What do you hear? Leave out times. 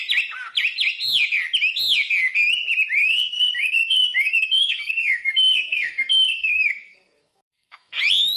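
Chinese hwamei singing.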